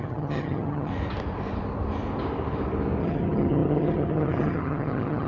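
Car engine and road noise while driving: a steady hum that swells about four seconds in and then eases.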